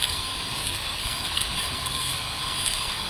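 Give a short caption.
A small garden hand tool and gloved hands scraping and raking soil off the edge of a stone grave marker.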